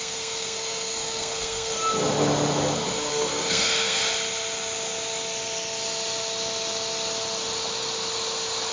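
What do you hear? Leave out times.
CNC router spindle running with a steady whine while a carbide end mill mills holes in galvanized steel sheet, with compressed air hissing from the nozzles to clear chips and cool the bit.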